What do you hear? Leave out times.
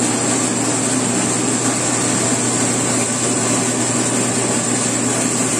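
Motor-driven Arenas grinding mill running steadily, grinding soaked rice with toasted cacao and cinnamon into a wet paste.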